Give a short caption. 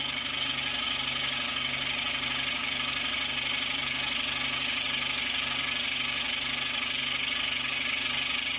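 Scroll saw running, its blade sawing steadily through a small wooden board.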